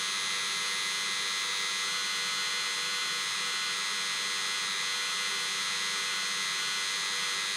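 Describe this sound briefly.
Mercedes Sprinter's diesel-fired auxiliary block heater still running after being switched off, in its after-run cool-down: a steady whine of its combustion-air blower with several constant tones, no change in pitch or level.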